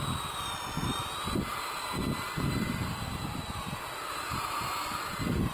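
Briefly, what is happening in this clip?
Corded rotary polisher with a foam pad running against a fibreglass boat hull, a steady whine that wavers in pitch, with irregular low thumps.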